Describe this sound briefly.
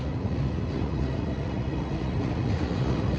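Freight train hauled by a JR Freight EH200 electric locomotive passing, its wheels clacking over rail joints in a dense run of clicks.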